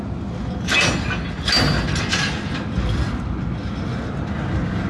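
Slow-moving freight train of covered hopper cars rumbling low, with two sharp metallic clanks about a second in, the second ringing briefly, then a few lighter knocks.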